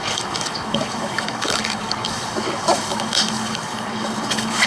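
A deck of tarot and oracle cards being handled, gathered and laid down, giving a few short taps and clicks, the sharpest about two-thirds of the way through, over a steady low hum.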